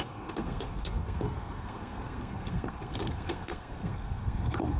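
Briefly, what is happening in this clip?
Irregular sharp clicks and knocks of metal pliers, hook and a fiberglass deck hatch lid as a flounder is unhooked and stowed in the hatch, over a low steady rumble.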